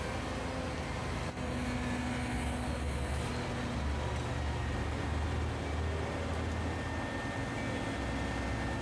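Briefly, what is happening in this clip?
Liebherr LTM 1070-4.2 mobile crane running steadily as it works its hoist winch, engine and hydraulics under load.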